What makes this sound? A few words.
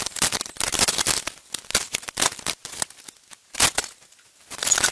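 tin snips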